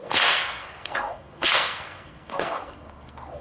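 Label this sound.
bullwhip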